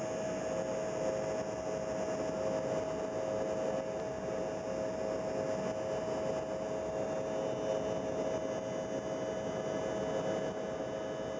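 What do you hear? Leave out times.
Steady jet engine noise heard inside an airliner cabin in flight, with a steady hum-like tone running through the roar.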